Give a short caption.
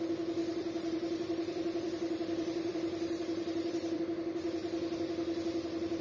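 Air spray gun hissing as it sprays paint onto a motorcycle wheel rim.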